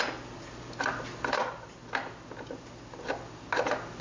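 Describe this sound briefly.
Irregular light metallic clicks and clinks, some in quick clusters, as the input shaft of a Triumph Spitfire 1500 single-rail gearbox is worked down by hand into the gear train, steel parts knocking and seating against each other. A faint steady low hum runs underneath.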